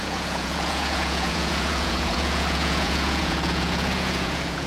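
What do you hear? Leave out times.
Small outboard motor on a 20-foot cabin cruiser running steadily, with water washing along the hull.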